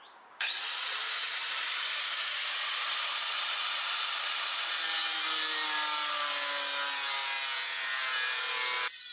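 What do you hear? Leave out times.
Angle grinder cutting a notch into a black plastic tailgate panel.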